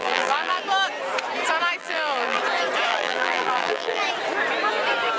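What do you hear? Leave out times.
A large crowd chattering: many voices talking over one another at once, with no single voice standing out.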